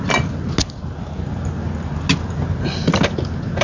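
Several sharp plastic clicks and knocks, the loudest about a second in, as an ICOM diagnostic cable's OBD plug is handled and pushed into the car's OBD port under the dashboard.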